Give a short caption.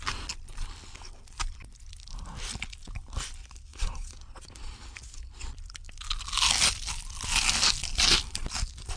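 Close-miked ASMR eating: crisp crunching and chewing of battered onion rings and a cheeseburger, in repeated bursts of loud crunches with softer chewing between them.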